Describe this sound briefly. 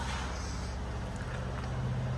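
A steady low engine drone from running machinery.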